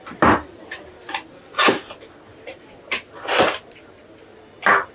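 A white cardboard phone box's seals being cut and peeled off by hand: about six short, scratchy scraping and tearing noises with quiet gaps between them.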